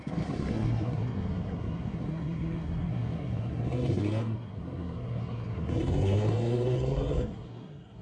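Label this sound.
tractor engine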